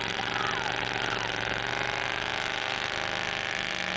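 Ford diesel mud truck's engine pulling hard under load as it tows a stuck pickup out of the mud, a loud, steady, rapid rattling exhaust.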